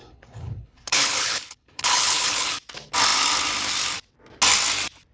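A power wrench working the lug nuts on a Datsun 280Z's rear wheel, in four short bursts of about a second or less each, with brief pauses between them.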